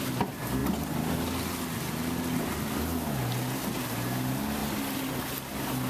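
Jeep Wrangler engine heard from inside the cab, running at low revs with its note rising and falling with the throttle as it drives through a flooded trail, over a steady wash of water sloshing and splashing around the tyres.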